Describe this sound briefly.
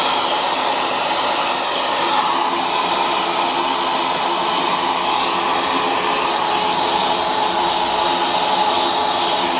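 Handheld hair dryer running continuously while drying hair: a steady rush of air with a steady whine over it, shifting slightly in tone as the dryer is moved about the head.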